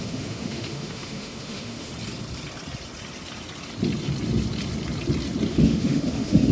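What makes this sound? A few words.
thunder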